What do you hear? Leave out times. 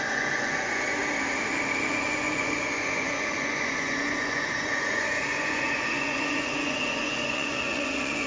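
Dark ambient noise drone: a dense, steady wall of noise over a held low hum, with a high whistling tone that slowly wavers and climbs in pitch.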